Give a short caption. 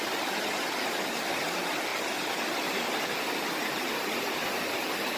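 Steady rushing of a mountain waterfall cascade pouring over granite slabs: an even, unbroken roar of white water.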